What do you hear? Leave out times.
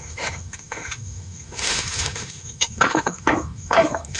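Wet plastic bag being handled, rustling and crinkling.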